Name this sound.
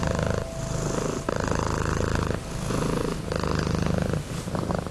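cat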